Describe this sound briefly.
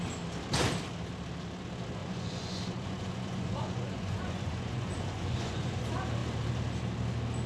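MAZ 206.085 city bus heard from inside the cabin while under way, its Mercedes-Benz OM904LA four-cylinder diesel running steadily.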